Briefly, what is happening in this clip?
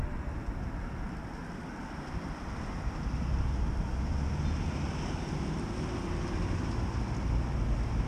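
Road traffic.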